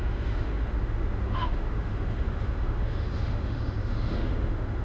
Seagulls, fishing trawlers, cooling units - the typical sounds of a fishing port. Zoom H2.